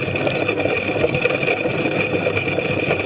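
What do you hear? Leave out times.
A bicycle ridden hard over a muddy grass course, heard from a camera mounted on the rider or bike: a steady rolling rattle and rumble of tyres, chain and frame, with occasional sharp knocks over bumps.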